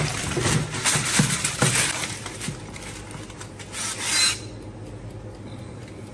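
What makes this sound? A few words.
aluminium foil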